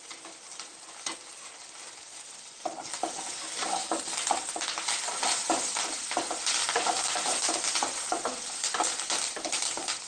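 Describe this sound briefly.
Small onions and curry leaves sizzling in hot oil in a nonstick pan.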